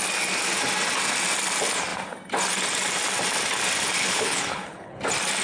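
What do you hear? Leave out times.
GOMAD WR multi-spindle wood drilling machine running through repeated working cycles.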